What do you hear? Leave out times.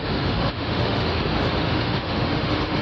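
Semi truck cab at highway speed: loud, steady mix of engine, tire and wind noise.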